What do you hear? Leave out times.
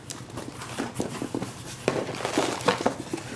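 A cardboard shipping mailer being torn open by hand and handled: irregular rustling, tearing and scraping of cardboard with sharp snaps and knocks scattered through, over a steady low hum.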